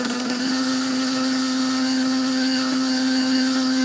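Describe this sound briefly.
Test bench relay firing a set of fuel injectors in a rapid, even train of clicks.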